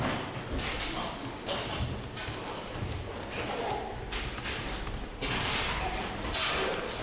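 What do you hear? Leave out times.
Classroom commotion as students get up: chairs and desks scraping and knocking, with voices in the background.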